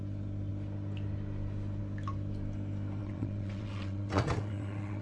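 Wet pieces of boiled pork fat being lifted out of brine and set into an enamel pot by hand: faint squishes and light ticks over a steady low electrical hum, with a brief louder sound about four seconds in.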